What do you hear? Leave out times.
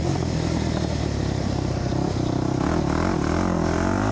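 ATV engine, ridden hard on a dirt track, revving up and down over and over as the rider accelerates, shifts and backs off, with no break in its running.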